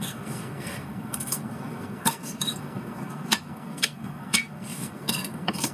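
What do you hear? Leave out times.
Metal spoon and fork clinking and scraping against a ceramic plate of rice, in many irregular sharp clicks, over a steady low hum.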